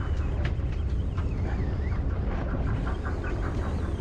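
Steady low rumble of wind and boat, with a quick run of clicks from a conventional fishing reel being cranked in the second half. A hooked yellowfin tuna is splashing the water at the surface.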